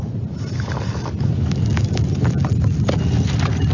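Deep rumbling of a giant stone sphinx rising out of the sand, growing louder about one and a half seconds in, with scattered crackles and knocks of falling stones and debris.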